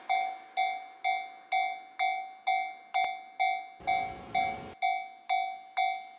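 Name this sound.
crossing bell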